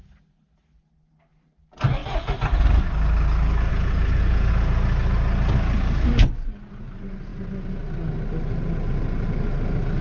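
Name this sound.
tractor engine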